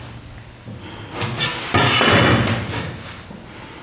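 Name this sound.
carpenter's square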